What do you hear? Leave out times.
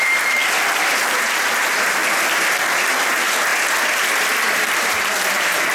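Audience applauding steadily.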